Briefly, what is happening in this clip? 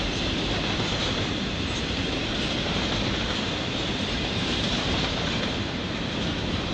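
CSX double-stack intermodal freight train's container-laden well cars rolling steadily past, with a continuous rumble and wheels clacking over the rails.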